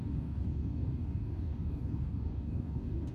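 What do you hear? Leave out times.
Steady low rumble inside the cabin of an Airbus A320-214 climbing after takeoff, from its CFM56 engines and the air rushing past the fuselage, with a faint steady whine above it.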